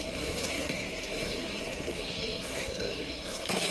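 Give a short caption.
Metal tools clinking and knocking against engine parts.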